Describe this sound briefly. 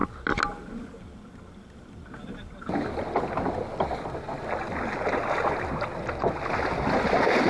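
Steady rush of wind and sea water around a small fishing boat under way.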